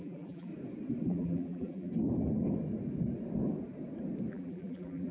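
Thunder rumbling: a deep roll that builds about a second in, peaks around two to three seconds in, then slowly dies away.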